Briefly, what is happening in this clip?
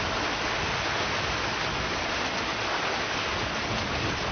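Steady rush of wind across the microphone mixed with water splashing and hissing past the hull of a small boat under way.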